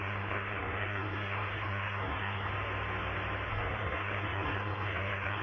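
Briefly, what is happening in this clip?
Steady hiss of an open radio channel with a low hum and a faint, thin steady high tone underneath, and no voices.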